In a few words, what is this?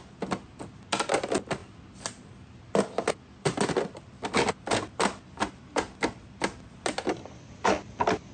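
plastic bins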